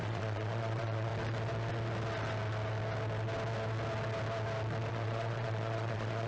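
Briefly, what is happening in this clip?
Racing outboard engine of a tunnel powerboat, heard from the onboard camera, running at a steady, unchanging pitch with a constant low drone.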